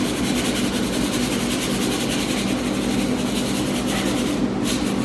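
Soft dry rustling of microgreen seeds being pinched out of a small cup and sprinkled onto soil in a seed tray, over a steady low hum.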